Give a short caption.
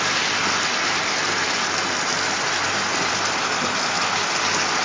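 Chicken pieces sizzling and bubbling in sauce in a frying pan: a steady hiss with faint scattered pops.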